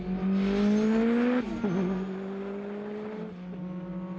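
Car engine revving up, its pitch climbing for under two seconds, then dropping abruptly and settling into a steady note with a slight rhythmic pulse.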